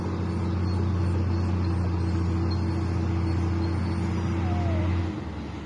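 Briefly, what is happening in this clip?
Isuzu 6BG1 turbo-diesel engine of a sugarcane truck running steadily under load.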